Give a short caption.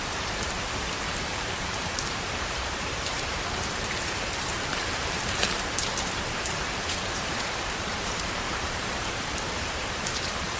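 A steady, rain-like hiss and patter made on a crumpled mound of clear plastic cling wrap, with scattered sharper ticks through it.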